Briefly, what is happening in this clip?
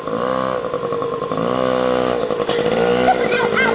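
Small child's mini dirt bike engine revving up and down in short swells, several times, as it is ridden, over a steady engine drone.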